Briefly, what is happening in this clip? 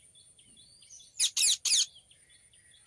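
Rose-ringed parakeets calling.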